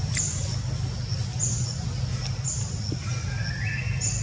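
Outdoor ambience: short high-pitched chirps repeating about once a second, with a fainter rising call about three seconds in, over a steady low rumble.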